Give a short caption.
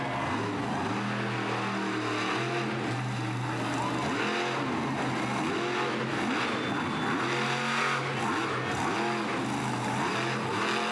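Monster truck's big-block engine revving hard, its pitch climbing and falling again and again as the throttle is worked, with steadier stretches at high revs in between.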